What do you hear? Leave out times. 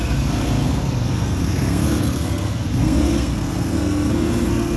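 Viar ATV (quad bike) engine running under way.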